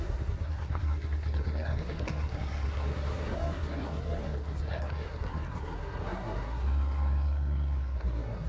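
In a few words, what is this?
car engine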